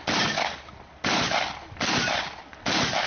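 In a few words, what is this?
shotgun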